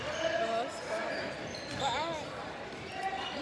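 Basketball bouncing on a hardwood gym floor during play, with voices in the gym.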